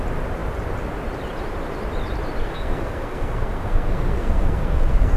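Wind blowing across the mountainside, with a low rumble of gusts on the microphone that grows stronger toward the end. A few faint, high bird chirps sound over it.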